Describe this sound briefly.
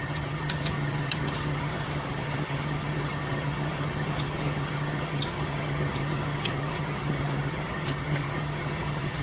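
Steady hum of laundromat machinery.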